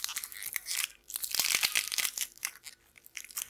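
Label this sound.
clay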